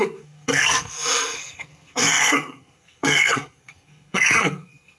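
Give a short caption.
A man coughing in a fit of repeated, forceful coughs with throat clearing.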